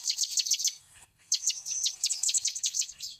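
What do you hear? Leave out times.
Bar-winged prinia (ciblek) singing vigorously.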